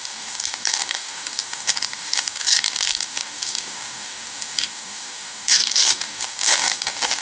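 Foil wrapper of a 2009 Donruss Threads football card pack crinkling and tearing as it is opened by hand, in short scattered crackles with louder rips about two and a half seconds in and twice near the end.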